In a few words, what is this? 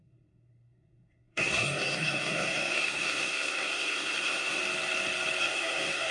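angle grinder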